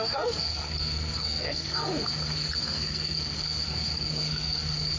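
Crickets chirping in one steady, continuous high-pitched trill, over a low steady hum.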